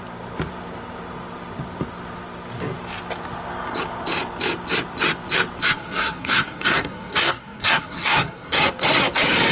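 Cordless 18-volt drill boring into the plastic deck of a kayak: the cutting comes in strokes about three a second that grow steadily louder, then the drill runs steadily near the end.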